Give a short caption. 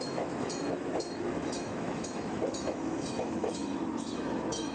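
JR 189-series electric train rolling past a platform, its wheels clattering over the rail joints.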